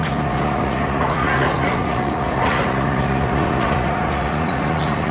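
Steady mechanical hum made of several held tones, with a few faint short high chirps over it.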